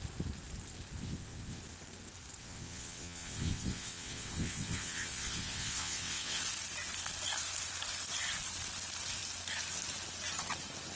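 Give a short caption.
Boiled eggs, drumstick pieces, onions and green chillies sizzling in oil in a cooking pot, stirred with a slotted metal spoon that clicks and scrapes against the pot.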